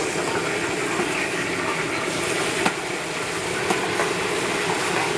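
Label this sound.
frying pork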